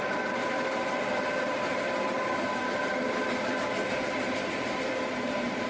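Dry offset cup printing machine running on a trial run: a steady mechanical whir with several steady whining tones over it.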